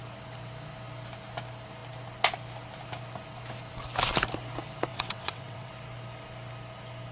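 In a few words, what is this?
computer mouse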